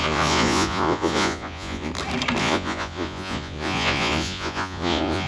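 Upholstery fabric and foam rustling and crinkling in irregular handling noises as hands bend and ease the pieces around a planted needle on an industrial sewing machine.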